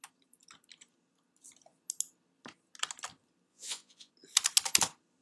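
Computer keyboard keys being typed: scattered, uneven clicks, with a quick run of several keystrokes about four and a half seconds in.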